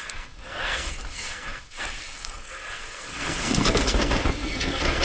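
Mountain bike rolling fast down a dirt trail: tyres crunching over dirt and roots, with the bike's frame and parts rattling. A little over halfway through it gets louder and rougher, with a dense run of knocks and clatter.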